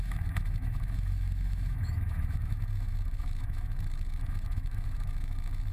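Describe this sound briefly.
ATV engine running steadily while the quad rides along a bumpy dirt trail, heard close from a camera mounted on the machine.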